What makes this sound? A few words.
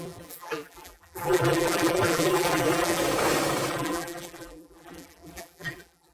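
sewing machine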